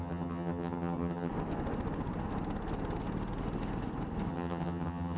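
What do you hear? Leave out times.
Engine-driven rice thresher running steadily while threshing, a loud, even mechanical drone with a constant hum.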